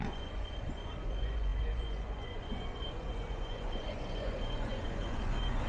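Street traffic: a motor vehicle's engine rumbling low and growing louder toward the end, with a single sharp knock just after the start and a thin steady high tone over it.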